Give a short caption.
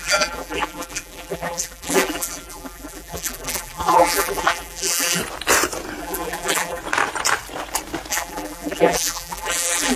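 Close-miked slurping of hot and sour sweet potato noodles, with several long, loud slurps that suck the noodles up. Between them comes a steady run of chewing, smacking and crunching.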